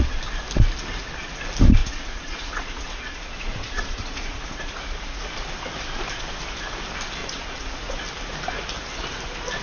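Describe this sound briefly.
Steady light rain pattering and dripping, with scattered small drip ticks.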